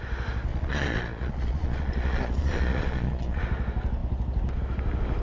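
Motorcycle engine idling with a low, even pulse.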